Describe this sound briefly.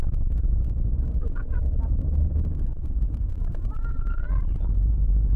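Steady low rumble of a moving vehicle, its road and engine noise mixed with wind on the microphone, picked up by a vehicle-mounted camera while driving.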